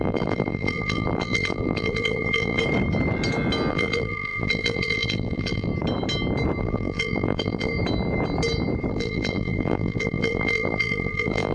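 Cowbells on grazing cattle clanking again and again as the cows move, their ringing tones held between strikes, over wind rumbling on the microphone.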